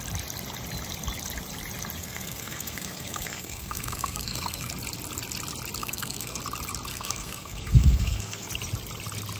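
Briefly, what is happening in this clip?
Running water, a steady trickling hiss whose character changes abruptly several times.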